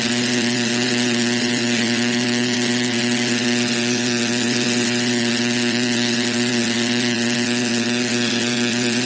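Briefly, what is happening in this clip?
Steady electrical mains hum with a buzz of many overtones.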